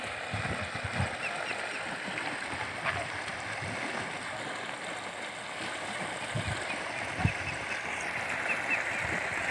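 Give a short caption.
Steady wash of flowing water, with light splashing as mute swans and their cygnets dabble at the water's edge.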